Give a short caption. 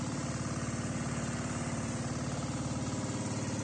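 Motorized outrigger boat's inboard engine running at a steady, unchanging speed under way, loud and close.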